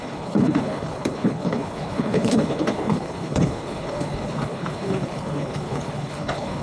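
Motorcycle engine idling low and steady, with a few sharp knocks and clicks about a half, two and a half and three and a half seconds in.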